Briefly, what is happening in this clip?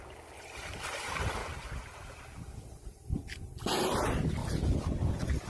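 Killer whales surfacing beside the boat and blowing.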